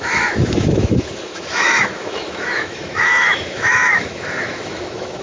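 Crows cawing: a series of about seven short caws, half a second to a second apart.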